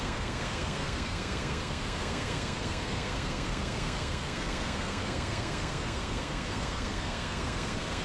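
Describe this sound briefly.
Steady rush of a mountain river's white-water rapids and a waterfall pouring through a rocky gorge.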